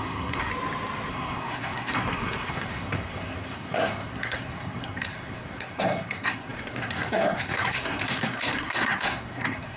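Metal and plastic parts of a quartz table clock clicking and knocking as the clock head is handled and fitted onto its statue stand. A few separate sharp clicks are followed by a quick run of louder clicks near the end.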